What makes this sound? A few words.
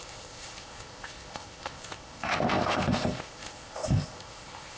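bleating animal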